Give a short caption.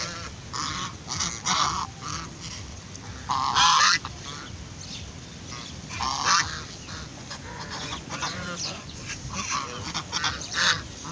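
A flock of domestic geese honking and calling over and over.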